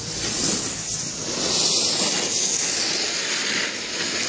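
Snowboard edge scraping across groomed snow as a rider turns past close by: a loud hiss that swells about a second in and eases off toward the end.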